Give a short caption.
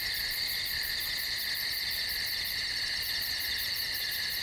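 Steady chorus of night insects: a shrill, even drone in several high pitches with a fast pulsing on top.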